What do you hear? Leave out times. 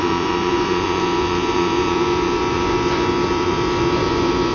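Philips SureSigns VS3 monitor's blood-pressure pump inflating the arm cuff.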